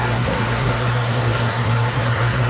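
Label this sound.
ferry engine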